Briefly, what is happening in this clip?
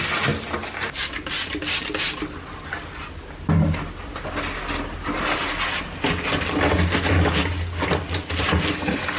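Cleaning sounds in a small bathroom: a cloth rubbing and wiping a hard surface, with a few knocks.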